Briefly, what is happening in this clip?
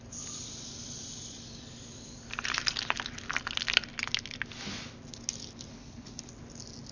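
Wet squishing and crackling of a carbonated bubble sheet mask and its gel, in clusters of small clicks.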